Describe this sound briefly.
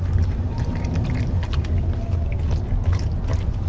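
Doberman chewing a piece of raw meat on a tile floor: wet chewing with irregular sharp cracks, over a low steady rumble.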